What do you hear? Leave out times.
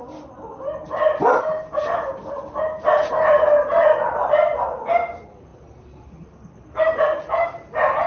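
Recorded wolf howling played through a loudspeaker, meant as a werewolf's howl: long wavering howls in three stretches.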